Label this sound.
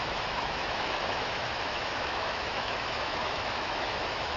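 river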